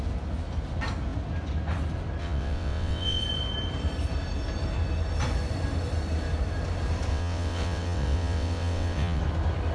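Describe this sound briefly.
Freight train rolling slowly past, tank cars with short wheel squeals and clicks over the rails.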